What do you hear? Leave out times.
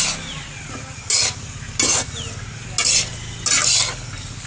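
Metal spatula stirring and scraping vegetables frying in a steel kadai, a series of short scrapes over a low sizzle of oil.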